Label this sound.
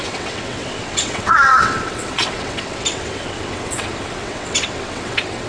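bird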